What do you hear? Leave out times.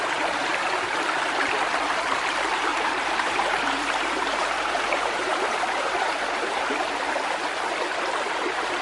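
Shallow stream running over a gravel and stone bed.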